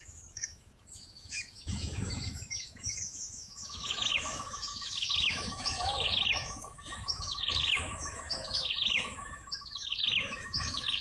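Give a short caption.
Bird chirping.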